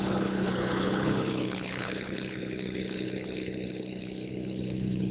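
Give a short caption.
Mustang mini skid steer's engine running steadily under load while pushing snow with a tractor-tire pusher.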